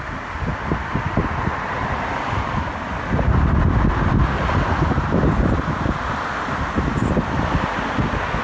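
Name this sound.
wind noise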